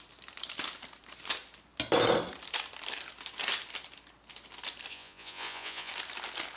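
Plastic bag of shredded Parmesan cheese crinkling and rustling as it is handled, with a louder thump about two seconds in.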